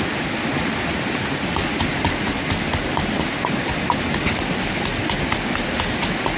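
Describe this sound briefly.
Wooden pestle pounding chillies and salt in a small mortar.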